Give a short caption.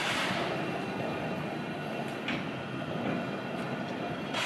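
Steam locomotive standing on a rotating turntable.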